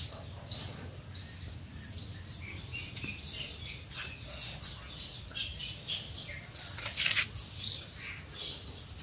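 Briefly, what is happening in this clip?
A small bird chirping.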